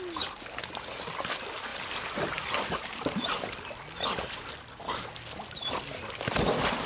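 Dogs whining and yipping excitedly over water splashing as retrievers swim in a pool; the sound is loudest near the end, then drops off suddenly.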